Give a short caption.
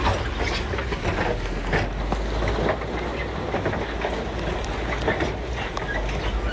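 Heavy diesel earthmoving machinery running, with frequent knocks and clatter of rocks being dumped and pushed.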